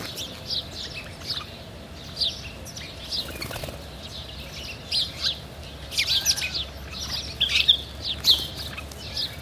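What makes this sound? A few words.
sparrow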